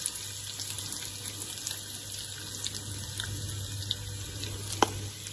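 Dal batter sizzling steadily as it is spooned into the hot, oiled cavities of an appe pan, with a sharp click of the spoon against the pan about five seconds in.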